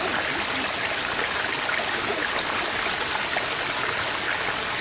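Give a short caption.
Stream rushing through a rocky gorge: a steady, even sound of running water that does not change.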